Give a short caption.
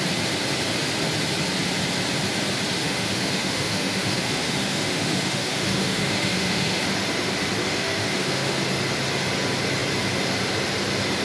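Yitai YTC-S 192 single yarn covering machine running.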